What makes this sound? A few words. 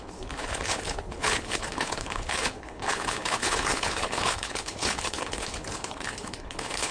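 chips packet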